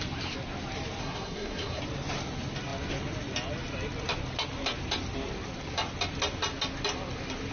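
Eggs sizzling steadily on a flat metal street-food griddle, with metal spatulas clinking against the griddle plate: a few sharp taps around the middle and a quick run of about five taps in a second near the end.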